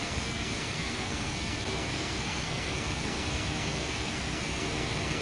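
Steady background hiss with a low rumble underneath, unchanging throughout.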